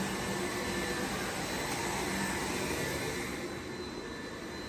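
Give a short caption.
Jensen industrial flatwork roll ironer running: a steady mechanical whir of its motors and turning roll, with a thin high whine held throughout.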